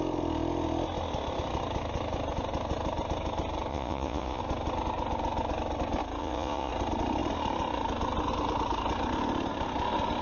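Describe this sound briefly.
2021 KTM 300 XC-W's single-cylinder two-stroke engine running steadily at low revs, its firing pulses even throughout.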